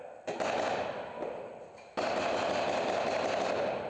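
Two long bursts of rapid paintball marker fire, each starting suddenly and trailing off, the first about half a second in and the second just after two seconds.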